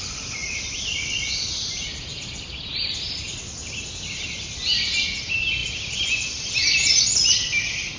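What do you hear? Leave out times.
Several songbirds chirping and trilling over one another, a continuous mix of short high-pitched calls and fast trills.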